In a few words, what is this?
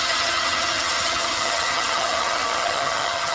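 noise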